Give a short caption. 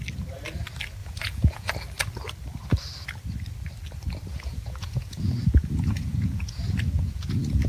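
Pug licking and mouthing at a chew treat: a run of small wet mouth clicks and smacks throughout, with low snuffling swells now and then.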